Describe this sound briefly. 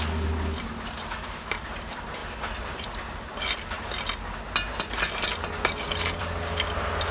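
Steel bricklaying trowels scraping through wet mortar and clinking against clay bricks, with many short scrapes and taps as mortar is spread and bricks are set and tapped down.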